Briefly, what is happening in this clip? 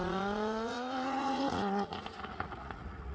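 Tuned Audi TT RS's turbocharged five-cylinder engine revving hard under acceleration.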